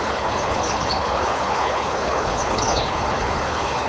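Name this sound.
bird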